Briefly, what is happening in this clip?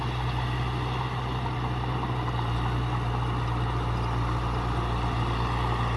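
Small Komatsu crawler bulldozer's diesel engine running steadily as the machine pushes soil with its blade.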